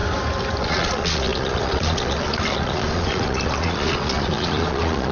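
Fish sliding out of a woven bamboo fish trap into a plastic crate, with muddy water dribbling. A few sharp knocks, the loudest just over one and a half seconds in.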